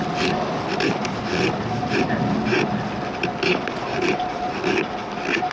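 An N690 stainless steel fixed-blade knife (Tanev Family Knives T8) shaving curls off an old, dry birch stick to make a feather stick: faint, short scraping strokes, roughly one every half second to second.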